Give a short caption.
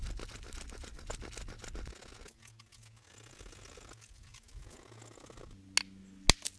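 A stone edge scraping a wooden bow-drill fireboard in fast rasping strokes, cutting the pie-slice notch that lets air reach the ember.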